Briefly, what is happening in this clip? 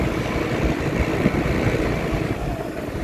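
Steady engine and road noise of a vehicle moving down a street, heard from on board.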